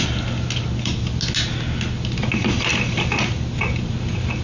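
Light, irregular clicks and ticks of a 1.5 mm hex key turning a small bolt in a plastic 3D-printer extruder housing and the housing being handled, over a low steady hum.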